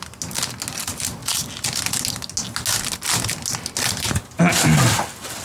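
Baseball card pack wrappers being torn open and crinkled, with cards handled, in a quick run of rustles and small clicks. A brief wordless vocal sound comes about four seconds in.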